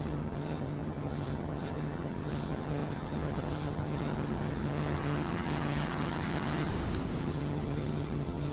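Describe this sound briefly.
Rough ocean surf breaking and washing up the beach in a steady rush that swells with the incoming waves, with wind buffeting the microphone.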